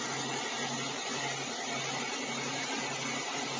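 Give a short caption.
Large vertical band sawmill running steadily and sawing bengkirai hardwood logs into boards.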